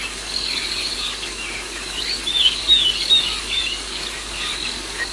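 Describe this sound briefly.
A night chorus of insects, crickets among them, chirping and trilling in quick overlapping runs.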